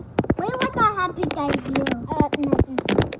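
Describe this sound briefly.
Fingers tapping and rubbing on a phone's microphone, making a dense run of sharp clicks and crackles.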